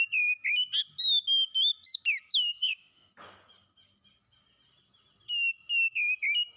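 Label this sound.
magpie-robin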